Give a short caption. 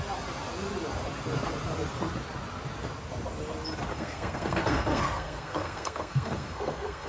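Thermal fogging machine running steadily while it blows insecticide fog.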